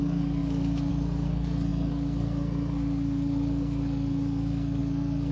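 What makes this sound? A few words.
sawmill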